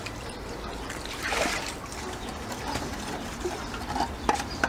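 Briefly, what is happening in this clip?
Water running and trickling from an outdoor tap, with scattered scrapes and knocks of hands scrubbing a soapy metal piece.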